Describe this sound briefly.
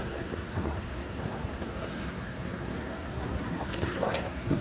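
Shallow creek water running over a rocky bed.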